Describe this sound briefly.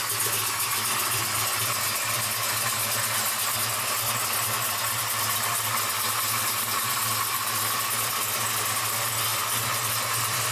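Chevrolet 454 big-block V8 running steadily at idle.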